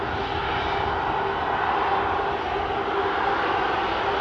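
Airbus A330-300's twin jet engines running at low taxi power as the airliner turns onto the runway. A steady rushing whine with a constant hum underneath.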